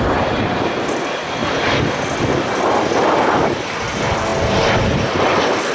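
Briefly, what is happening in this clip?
An Amtrak GE P42DC Genesis diesel locomotive hauling a passenger train as it approaches, its engine running loud and steady.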